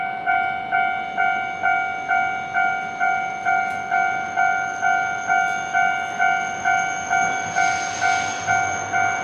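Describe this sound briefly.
Japanese level-crossing warning bell ringing its steady, rapid two-tone 'kan-kan' beat.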